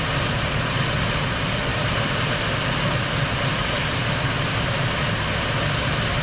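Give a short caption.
River water rushing over a weir and through rocky rapids: a loud, steady rush with a deep low rumble underneath.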